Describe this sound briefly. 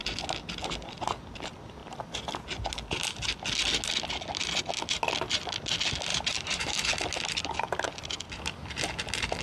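Two dogs crunching dry kibble from wooden bowls right at the microphone: a dense, continuous run of crunches, crackles and kibble scraping in the bowls.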